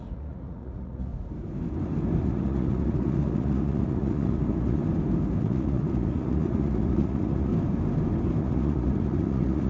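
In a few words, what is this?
airplane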